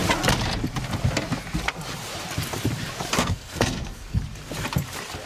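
Camera handling noise: clothing rustling against the microphone, with irregular knocks and bumps, as someone moves about in a car.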